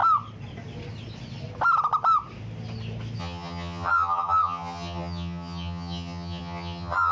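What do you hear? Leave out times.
Zebra dove (perkutut) cooing.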